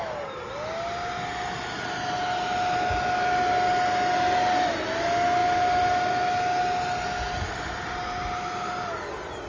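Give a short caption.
HomeRight Super Finish Max handheld HVLP paint sprayer running with a steady whine over a hiss of air while spraying clear polyacrylic.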